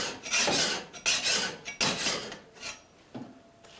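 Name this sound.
file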